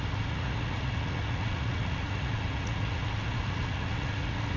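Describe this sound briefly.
Truck engine idling steadily with a low, even hum.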